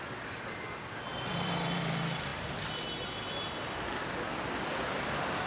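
City street traffic: a steady wash of passing motor vehicles, with a brief, louder low hum about one and a half seconds in.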